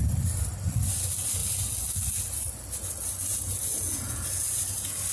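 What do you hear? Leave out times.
Insects chirring steadily in the background.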